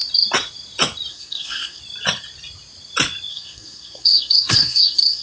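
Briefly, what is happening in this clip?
A hoe blade chopping into dry, clumpy soil.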